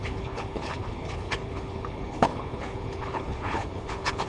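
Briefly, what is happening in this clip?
Tennis rally on a clay court.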